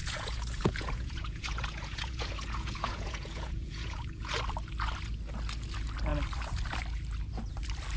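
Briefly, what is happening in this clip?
Hands sloshing and splashing through shallow muddy water as they grope in the mud for fish: many small irregular splashes and trickles over a steady low rumble.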